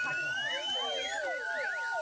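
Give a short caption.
Several toy slide whistles shaped like dachshunds blown all at once, their pitches gliding up and down and crossing each other in a dense tangle of swoops.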